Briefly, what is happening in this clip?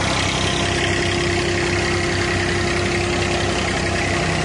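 Massey Ferguson 240 tractor's three-cylinder diesel running steadily while driving a wheat thresher through its PTO shaft.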